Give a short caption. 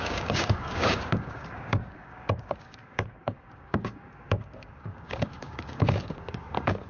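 Old asphalt roof shingles being pried and torn off wooden roof boards with a hand tool.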